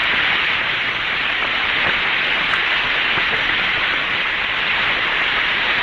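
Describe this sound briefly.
Steady radio static hiss on the Friendship 7 capsule's voice channel, with a few faint clicks and no voice: an open channel while the capsule is out of contact with the ground.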